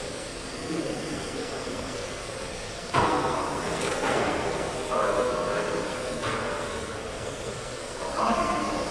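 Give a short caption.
Steady background noise of electric 1/12-scale GT12 RC cars racing on a carpet track in a large hall.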